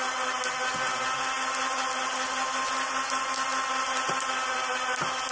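Champion 3500 lb electric ATV winch running under heavy load on a double-line pull, reeling in against a hung-up tree bigger than it usually pulls: a steady motor whine with a few short sharp cracks. It cuts off abruptly at the very end.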